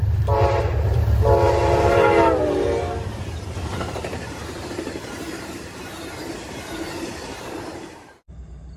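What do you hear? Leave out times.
Diesel locomotive air horn sounding as the train approaches.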